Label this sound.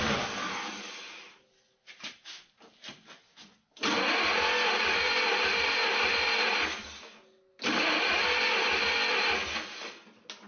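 gas engine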